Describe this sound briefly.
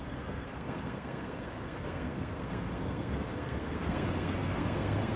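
London Underground 1973 Stock tube train moving along the platform, a steady rumble that grows gradually louder.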